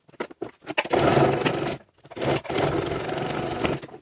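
Sewing machine stitching in two runs, about a second and then nearly two seconds, with a short stop between, sewing back over an existing seam. A few small handling clicks come before it starts.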